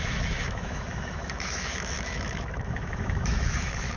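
Fishing boat's engine running steadily under way while trolling, a loud low rumble mixed with wind and water noise.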